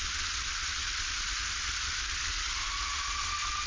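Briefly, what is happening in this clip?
Steady hiss of cabin noise in a single-engine piston light aircraft touching down and rolling out on a rain-wet runway.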